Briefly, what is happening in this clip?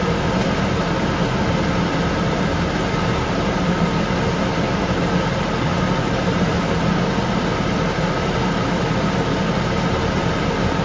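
Beef fat boiling in water in a wok while it renders into tallow, over a steady mechanical hum.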